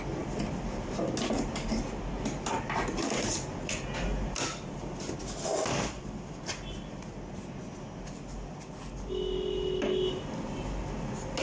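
Plastic parts of an Epson LQ-310 dot-matrix printer being handled and fitted into place: scattered clicks and knocks, the loudest a thump about five and a half seconds in as the printer body is shifted. A short faint tone sounds about nine and a half seconds in.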